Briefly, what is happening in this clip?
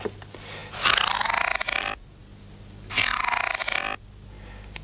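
A man snoring loudly.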